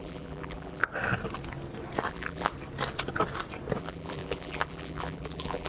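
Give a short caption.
Close-miked mouth sounds of a person eating beef bone marrow: chewing, biting and lip smacking, heard as many short, sharp clicks at an irregular pace.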